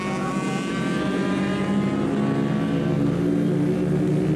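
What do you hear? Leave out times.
Several racing motorcycles at high revs around a circuit, their engine notes overlapping. The pitch climbs as they accelerate and drops back, over and over.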